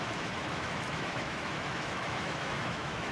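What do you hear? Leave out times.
Heavy rain pouring steadily onto tree leaves: a dense, even hiss scattered with faint ticks of drops striking.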